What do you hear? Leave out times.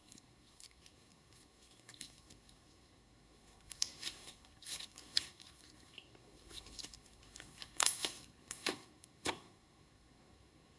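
Thin plastic slime tubs crinkling and clicking as they are handled and squeezed to push slime out.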